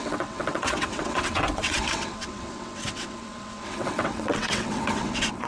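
Knife dicing a block of cheese into cubes on a cutting board: faint, irregular taps and clicks, over a faint steady hum.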